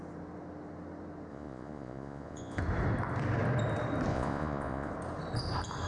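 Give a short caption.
Table tennis ball clicking off the table and the rubber paddles, first a few single bounces.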